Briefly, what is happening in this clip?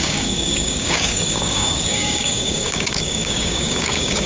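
Scattered sharp clicks and taps from handling a spinning rod and reel.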